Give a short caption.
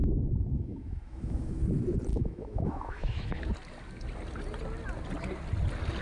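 Muffled water sloshing and bubbling picked up by a camera held underwater in the sea, coming in irregular swells of low rumbling.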